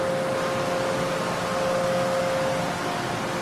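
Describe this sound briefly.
Car wash air dryers (a PDQ bay's original onboard-style blowers) running with a steady whine over rushing air.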